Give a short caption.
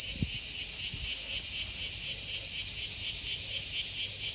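Cicadas calling in a loud, steady, high-pitched chorus.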